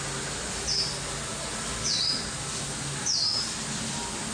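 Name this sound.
bird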